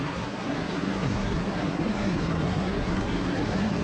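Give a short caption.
Wind buffeting a GoPro's microphone in an irregular low rumble, over a steady wash of surf from the nearby beach.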